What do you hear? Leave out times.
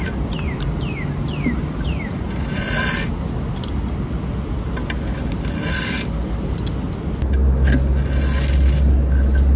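Old felt gasket being scraped and peeled off the ceramic rim of a Big Green Egg with a metal tool, in irregular scraping and rubbing strokes.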